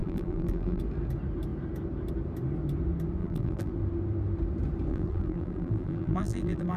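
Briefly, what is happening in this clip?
Steady low rumble of a car's engine and tyres heard inside the cabin while driving in city traffic.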